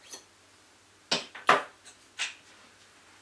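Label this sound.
telescope eyepiece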